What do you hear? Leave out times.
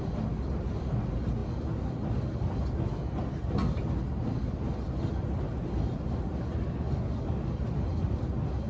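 Steady low rumble of gym room noise.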